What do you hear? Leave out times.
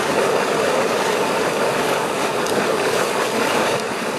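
Boiling hot-spring vent: water churning and splashing vigorously at the surface, a steady rushing, sloshing noise.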